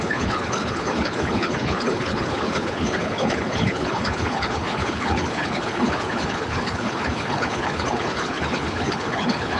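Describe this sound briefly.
Jacquard loom weaving at full speed: a steady, dense mechanical clatter of rapid knocks.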